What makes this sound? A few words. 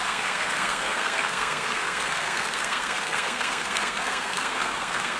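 applause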